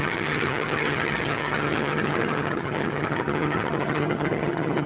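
Steady, loud rushing of surf and wind on the open beach, with the rumble of the horse-drawn lifeboat carriage being hauled into the shallows.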